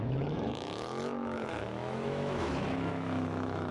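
Car engine revving, its pitch rising and falling over the first couple of seconds before settling to a steady run. A short hiss comes about a second in.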